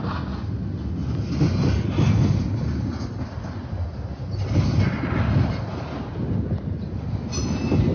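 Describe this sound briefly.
Double-stack intermodal freight cars rolling past at close range: steel wheels rumbling and clacking on the rail, with brief high-pitched wheel squeals several times.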